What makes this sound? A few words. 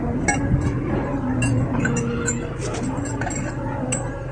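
metal pipes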